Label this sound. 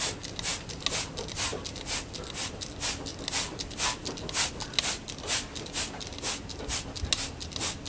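spray bottle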